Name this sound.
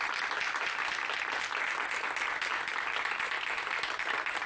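audience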